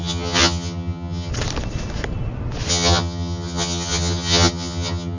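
Paper envelope being torn open and the folded letter inside pulled out and unfolded: a series of short paper tears and crinkles, the loudest a little under half a second in.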